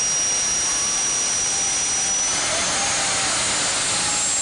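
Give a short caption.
Jet car's turbine engine running at high power.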